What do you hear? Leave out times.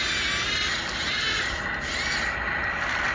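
Small electric motors and plastic gears of a radio-controlled toy excavator and toy dump truck whirring as the excavator arm moves and the truck drives.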